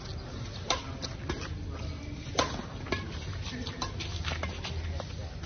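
Badminton rackets striking a shuttlecock during a rally: sharp snapping hits, the two loudest about a second and a half apart, with fainter hits between and after. A steady low rumble lies underneath.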